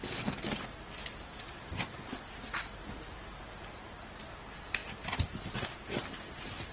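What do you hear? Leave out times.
Metal 4-pin aviation cable connectors being handled and screwed together.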